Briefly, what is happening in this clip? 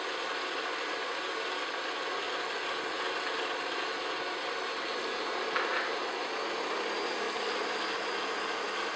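Stand mixer whipping egg whites into meringue with its wire whisk.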